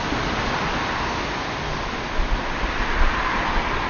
bilbao marzana bridge
Some gulls, vehicles and people near the Ria of Bilbao, right next to the pier of Marzana